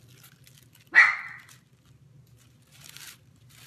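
A dog barks once, short and loud, about a second in, over faint rustling of tissue paper being handled.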